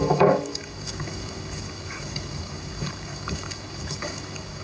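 Two sharp clinks with a brief ring, about half a second apart, as tableware is knocked together during the meal; faint chewing follows.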